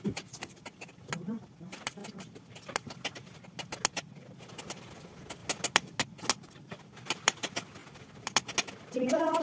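Kitchen knife slicing raw potatoes, giving sharp irregular clicks as the blade goes through and strikes the counter. Near the end a short low coo, like a pigeon's, is heard.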